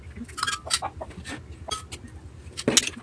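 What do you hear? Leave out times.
Clattering and tapping as small bowls knock against a glass blender jar and ingredients are tipped in, a string of short irregular knocks over a steady low hum.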